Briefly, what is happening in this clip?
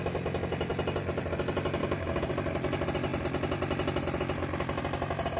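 OBR 47cc 'Fat Boy' reed-valve two-stroke engine on a GoPed GoQuad kart idling steadily, a rapid, even putter of firing pulses.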